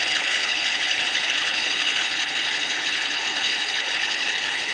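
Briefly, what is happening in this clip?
Model Searl Effect Generator running, its ring of rollers spinning around the central ring while the small relay-type switches around it click in rapid succession, a dense mechanical rattle.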